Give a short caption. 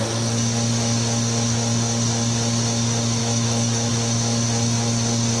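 Wood shaper's 3-horsepower electric motor on its slow pulley setting, spinning a neodymium-magnet rotor.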